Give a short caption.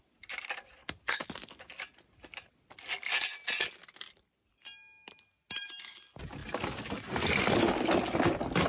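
Litter being picked up and handled.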